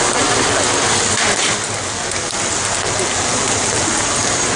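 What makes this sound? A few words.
bonfire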